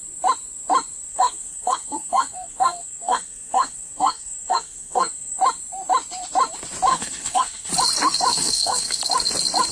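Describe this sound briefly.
White-breasted waterhen calling.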